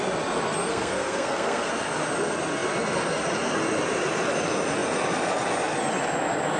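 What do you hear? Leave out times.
Steady din of a crowded indoor exhibition hall.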